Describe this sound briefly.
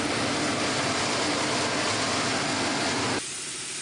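Timesaver wide belt grinder running with a loud, steady mechanical din and hum.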